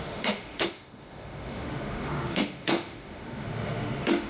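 Sharp knocks struck in quick pairs, one pair about every two seconds, over a low steady background noise.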